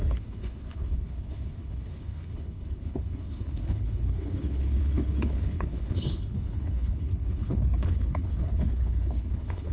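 Steady low rumble of a car on the move, heard from inside the cabin, with scattered short knocks and rattles. It grows louder from about halfway through.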